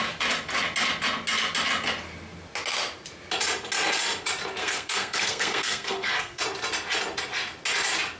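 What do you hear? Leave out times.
Steel M5 screws, nuts and washers clinking against aluminum as they are handled and set into the slots of aluminum linear rails on a T-slot extrusion table. A quick, uneven run of small metallic clicks and rattles.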